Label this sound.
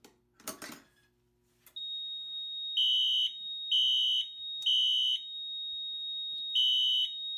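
fire alarm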